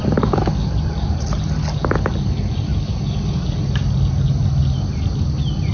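Pondside outdoor ambience: a bird repeating short falling chirps over faint steady insect sounds and a low rumble. Two brief clusters of clicks come about half a second in and again about two seconds in.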